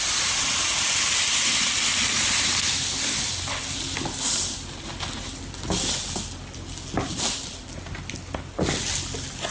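Loose salt hissing as it slides and pours off a sheet of paper tipped to shed the excess from a glue drawing, loudest in the first three seconds and then fading. Scattered light taps and rustles of the paper follow.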